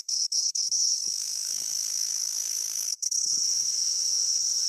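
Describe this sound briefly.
Cicada singing.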